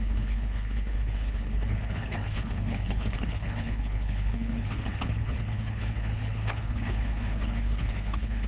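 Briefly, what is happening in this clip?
Caterpillar hydraulic excavator's diesel engine running steadily at working speed, heard loud from inside the cab, with a few sharp knocks from the bucket and boom as it digs sand.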